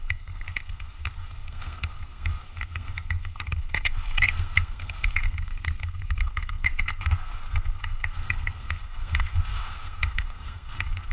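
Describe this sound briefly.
Mountain bike ridden along a gravel singletrack: tyres crunching over loose stones and the bike rattling over bumps, with a steady low rumble of wind buffeting the helmet camera's microphone.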